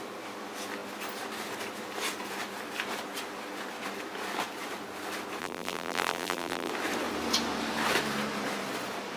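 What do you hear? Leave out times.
A dog nosing, pawing and tugging at a pile of cloth work jackets.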